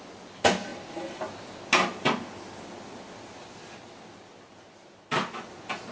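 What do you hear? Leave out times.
Irregular knocks and clatter of things being handled in a kitchen cupboard.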